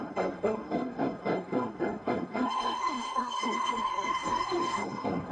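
N15 King Arthur class two-cylinder 4-6-0 steam locomotive working hard with a passenger train, its exhaust beating about four times a second. Its steam whistle gives one long blast from a little under two and a half seconds in, then a short second blast near the end.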